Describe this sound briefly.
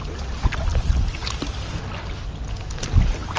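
Kayak paddle strokes on calm sea water: the Werner paddle blades dip in and lift out with light, irregular splashes and drips, over a steady low rumble.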